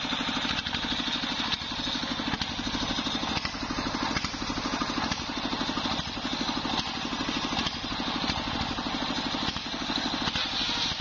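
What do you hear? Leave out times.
Stationary single-cylinder diesel engine running steadily with an even rapid thudding, driving a belt-driven circular saw blade; a higher sawing whine swells at times as the blade cuts along a waru log.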